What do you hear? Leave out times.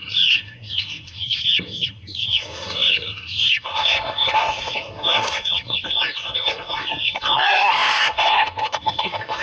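Baby chicks peeping almost continuously, a rapid string of short, high, falling chirps, with adult chickens clucking and calling over them at times.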